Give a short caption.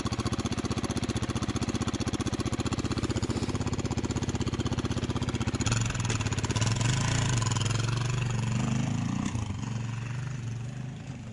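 Dirt bike engine running.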